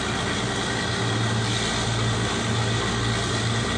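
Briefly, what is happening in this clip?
Truck-mounted water well drilling rig running during a test: a loud, steady engine drone with a low hum that swells and fades.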